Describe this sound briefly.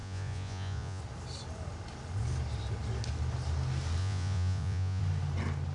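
A motor vehicle's engine running close by, growing steadily louder, with a few step changes in engine pitch.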